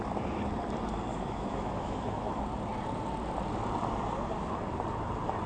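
Steady noise of traffic on a busy city street, with no single sound standing out.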